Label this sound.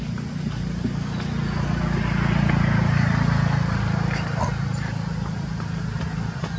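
vehicle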